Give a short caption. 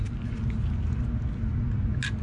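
Scattered small metallic clicks and taps as a plate is fitted back into the top of a motorcycle carburetor and a screwdriver works in it, over a steady low rumble.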